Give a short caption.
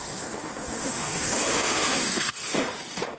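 R/C monster truck running across a dirt track.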